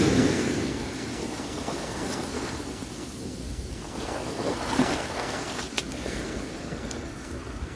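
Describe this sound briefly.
Ocean surf washing up the beach, with wind rumbling on the microphone.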